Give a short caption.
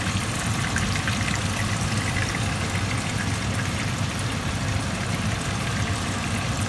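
Mackerel steaks shallow-frying in hot oil in a pan: a steady sizzle thick with fine crackles, over a low steady hum.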